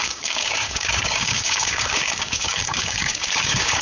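Water pouring and trickling steadily, splashing over soapy hands as they are rinsed.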